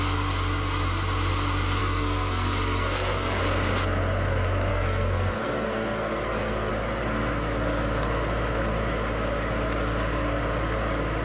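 Steady hiss with a strong low hum from a gas stove with a pot of noodle soup boiling on it. The hum drops in pitch about halfway through.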